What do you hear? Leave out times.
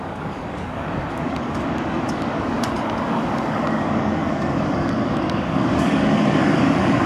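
Cars passing on a street.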